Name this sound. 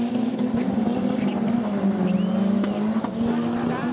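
race car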